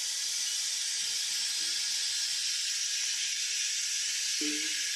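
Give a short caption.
Steady hiss of pressurized gas rushing out of a refrigerator's tubing into a plastic catch bottle while the lines are flushed with lacquer thinner.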